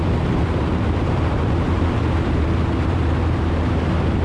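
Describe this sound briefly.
Single-engine light aircraft's piston engine and propeller running at take-off power through the take-off roll, lift-off and climb: a loud, steady drone with a broad rushing noise over it, heard from outside on the engine cowling.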